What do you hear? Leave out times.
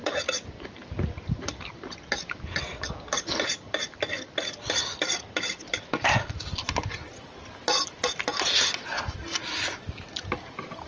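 Metal fork clicking and scraping against a plate in many quick, irregular strokes, with mouth sounds of eating in between.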